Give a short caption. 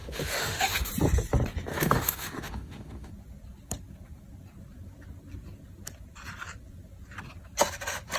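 Pages of a graphic novel being turned and handled: paper rustling and sliding in two bouts.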